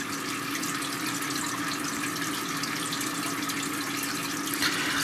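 Steady hiss with a faint low hum underneath, a little stronger near the end: background room noise between speech.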